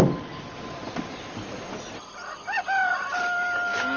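A van door slams shut at the start. About three seconds in, a rooster crows, ending in one long held note, and a cow starts to moo right at the end.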